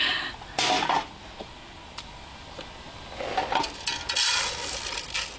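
Aluminium mess tins clattering as they are handled and set down, then washed rice poured from a silicone zip bag into an aluminium mess tin, the grains pattering into the metal for about two seconds.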